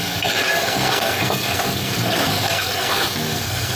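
Slotted steel spoon stirring and scraping masala paste frying in oil in a metal pot, with repeated scrapes over a steady sizzle: the ground coconut masala is being roasted in oil.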